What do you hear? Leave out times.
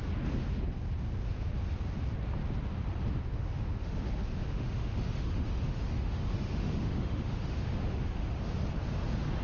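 Steady low rumble of a car driving, road noise mixed with wind buffeting the microphone.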